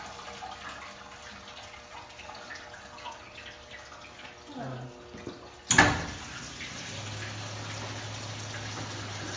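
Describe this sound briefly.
Meiko CS70 Kube low-temperature hood-type commercial dishwasher running a cycle.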